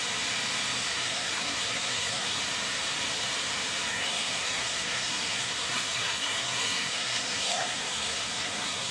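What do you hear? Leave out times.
Steady loud rushing roar with a faint hum underneath, unchanging throughout, like large machinery running.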